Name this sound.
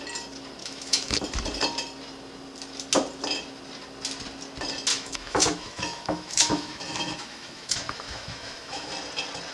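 food packet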